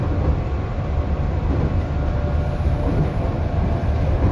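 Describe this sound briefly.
A 211 series electric multiple unit running on the rails over a steady low rumble, with scattered rail-joint clacks. A single whine rises slowly in pitch throughout as the train gathers speed.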